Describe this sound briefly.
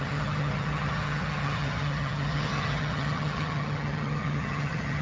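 A tractor engine running steadily, a low, even hum.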